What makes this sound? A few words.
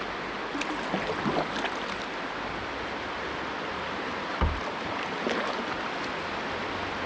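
river rapids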